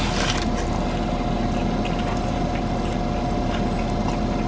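Steady hum of a car running, heard inside the cabin, with faint chewing and a few crinkles of a foil sandwich wrapper near the start.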